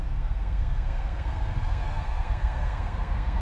all the mornings of the ... - aug 29 2013 thursday 07:30
Maribor, Slovenia